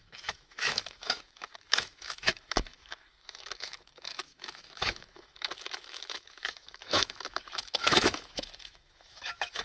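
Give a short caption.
Thick bark being pried and peeled off a ponderosa pine log with a flat-bladed steel tool. The bark tears, cracks and scrapes in an irregular run of rips, a few of them much louder, as a large slab comes away.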